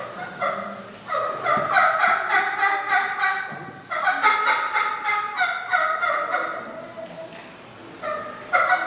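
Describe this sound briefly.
A turkey call worked in a calling contest, imitating a wild turkey: about eight bursts of rapid, repeated notes with short pauses between them.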